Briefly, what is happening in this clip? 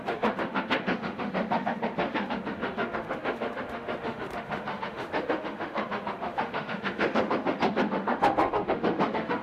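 Ex-Great Western steam locomotive working a passenger train, its exhaust beating in a fast, even rhythm over the clatter of the coaches on the rails.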